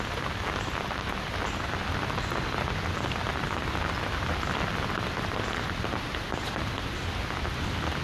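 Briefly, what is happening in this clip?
Steady rain falling on an umbrella held overhead: a constant hiss with frequent sharp drop hits, some much louder than the rest.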